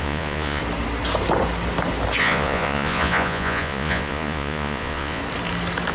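Pages of a hardcover photobook being turned and handled: a few soft rustles and taps of heavy paper, the sharpest a little over three seconds in, over a faint low hum.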